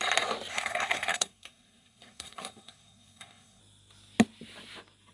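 Hands handling and connecting power supply leads to an amplifier board: about a second and a half of rustling and scraping, then scattered light clicks, with one sharper click about four seconds in.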